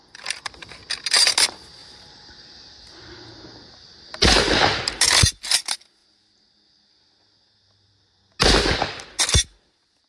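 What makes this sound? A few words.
rifle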